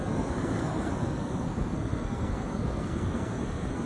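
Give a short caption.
Ocean surf breaking and washing up the beach, a steady rush, with wind on the microphone.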